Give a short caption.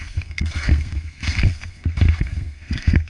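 Skis scraping and carving through packed snow in repeated quick turns on a mogul run, each turn a swish, with low thumps as the skis hit the bumps.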